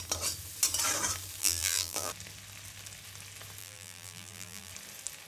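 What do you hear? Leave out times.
A metal spatula scraping and clattering against a steel wok as onions and green peppers are stir-fried, over a steady frying sizzle.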